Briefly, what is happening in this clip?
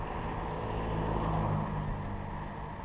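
Steady wind rush on the action camera's microphone while riding a bicycle along a road, mixed with tyre and road noise.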